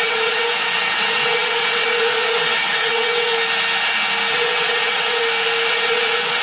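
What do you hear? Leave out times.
Trim router spindle on a LowRider 2 CNC running at speed, its bit cutting a thin fibreboard sheet: a loud, steady high whir and hiss over a strong hum that wavers and breaks briefly now and then as the machine moves the router.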